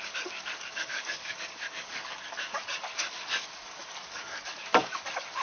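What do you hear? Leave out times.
Newborn puppies squeaking and whimpering in many short, high, falling chirps as they crawl about.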